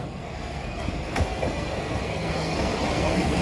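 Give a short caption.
A KiHa 40 series diesel railcar pulling into the station, its diesel engine drone and wheel rumble growing louder as it draws alongside.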